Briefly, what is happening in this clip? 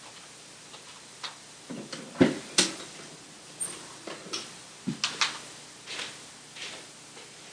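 A person moving about a small room.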